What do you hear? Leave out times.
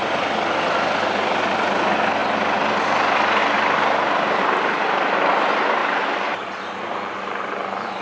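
Large helicopter flying low overhead.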